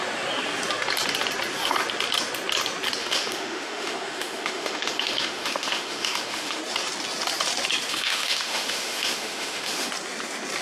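Irregular sharp clicks and crackles of dry leaf litter and twigs being stirred by macaques moving and handling things on the forest floor, a few louder snaps standing out.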